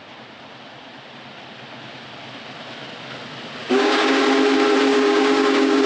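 Union Pacific Big Boy 4014's steam whistle, coming in suddenly about four seconds in as a loud, steady multi-note chord with a hiss of steam, after a steadily rising rush of noise as the train draws near.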